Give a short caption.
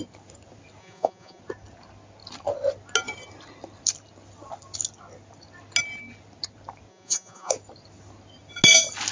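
Close-up chewing and mouth sounds of someone eating noodles and rice, with short clinks of a metal spoon against a stainless-steel plate.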